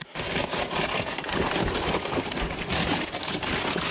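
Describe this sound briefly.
Crumpled brown kraft packing paper rustling and crinkling as hands dig through it and pull it apart.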